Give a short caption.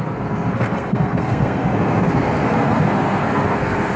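Steady road traffic noise, cars running past with no break in the sound.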